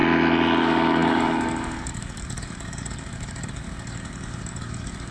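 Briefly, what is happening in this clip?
Paramotor engine and propeller running.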